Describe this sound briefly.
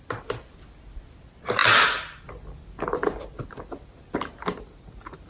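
Small hard plastic objects being handled.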